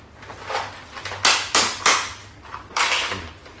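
Plastic packaging being handled: three sharp clacks about a third of a second apart, starting about one and a half seconds in, then a short rustle near the end.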